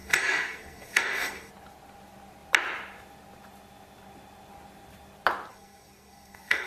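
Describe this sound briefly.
Kitchen knife slicing king oyster mushroom on a wooden cutting board, each cut ending in a sharp knock of the blade on the board. About nine knocks come slowly and unevenly, with a faint steady hum underneath.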